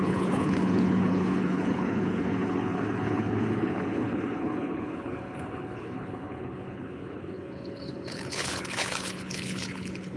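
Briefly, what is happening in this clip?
A motorboat passing on the river.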